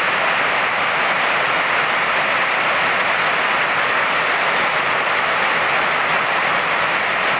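Heavy tropical rain pouring steadily, splashing on wet, puddled ground.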